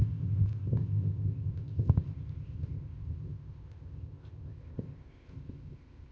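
Coal gondolas of a freight train rolling past close by: a steady low rumble of steel wheels on rail with a few sharp clanks, and a low hum that fades out about four and a half seconds in.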